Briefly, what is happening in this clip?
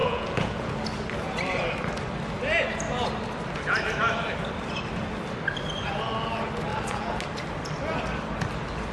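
Six-a-side football on a hard court: players' voices calling out now and then, with the sharp knocks of the ball being kicked and bouncing on the hard surface, over a steady low hum.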